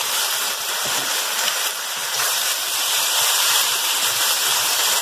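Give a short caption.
Fresh rice noodles sizzling in an oiled wok over medium-high heat as they are stir-fried with chopsticks in dark soy sauce: a steady hiss that grows a little louder.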